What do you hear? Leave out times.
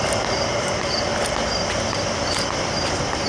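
Crickets calling at dusk.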